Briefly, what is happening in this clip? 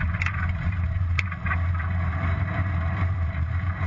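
Steady wind rush and low rumble on a GoPro's microphone while riding a bicycle.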